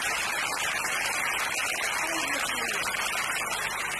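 Theatre audience applauding: a steady, dense clapping from a large crowd, a standing ovation. A voice is faintly heard through it about two seconds in.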